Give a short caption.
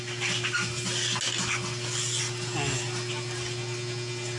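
Pork belly slices being pressed and turned by hand in a dry floury coating on a plate, with a few sharp clinks and taps against the plate. A steady low hum runs underneath.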